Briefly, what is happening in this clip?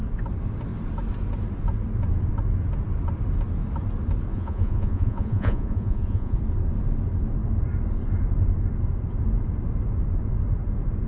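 Car driving along a road.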